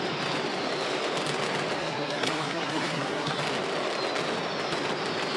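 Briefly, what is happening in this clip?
Mascletà firecrackers going off in a dense, unbroken barrage of rapid bangs and crackling.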